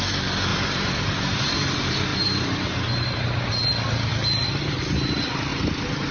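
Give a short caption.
Steady low rumble of vehicle engines and traffic.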